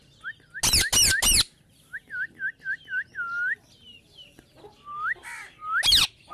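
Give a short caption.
A rose-ringed parakeet calling.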